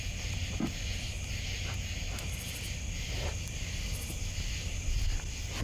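Steady night chorus of crickets, with a few light knocks about half a second in, near the middle and near the end.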